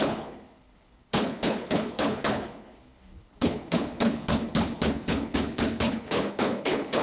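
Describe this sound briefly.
Panel-beating hammer blows on the sheet-metal boot lid of a BMW X4, knocking out a crushed dent, with the panel ringing after each strike. The blows come in several short rapid runs with pauses between them.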